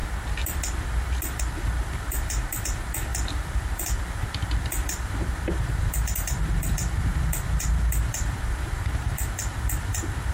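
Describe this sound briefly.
Scattered light clicks of a computer keyboard and clicking input, some in quick runs of several, over a low steady hum.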